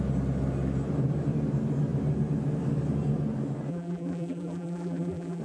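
Boat engine running with a steady low drone. About a second in, the deepest rumble drops away and the hum settles a little higher; it eases slightly near the end.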